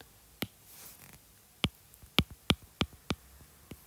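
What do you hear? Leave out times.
Stylus tip tapping and clicking against a tablet's glass screen while writing: scattered sharp single taps.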